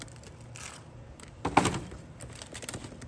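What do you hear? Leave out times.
Handling clatter as the camera is moved and set down.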